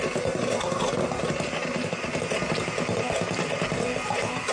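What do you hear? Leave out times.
Hand-held immersion blender running in a glass bowl of pancake batter, its blade churning the mix with a rapid clatter.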